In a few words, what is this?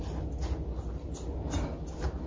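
whisk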